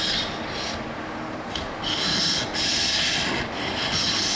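Steady machinery hum and noise of a metal fabrication workshop, with patches of hiss that come and go, some around two seconds in and again near the end.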